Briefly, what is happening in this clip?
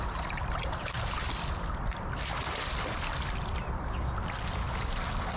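River water trickling and running around a boat, with scattered small ticks.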